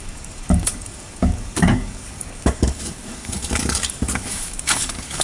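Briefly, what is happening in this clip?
Knocks and clanks of a car's exhaust back box being worked loose from its mountings under the rear of the car, with scraping and scuffing between the knocks.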